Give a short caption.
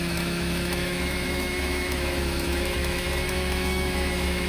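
Small motor running steadily at a nearly constant speed, with an even, unchanging pitch.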